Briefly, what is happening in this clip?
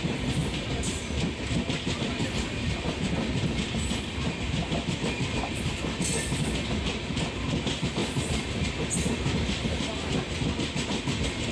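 Coaches of the departing Cholan Express rolling past on the next track, wheels clattering steadily over the rail joints. A few brief high-pitched squeals cut through the clatter.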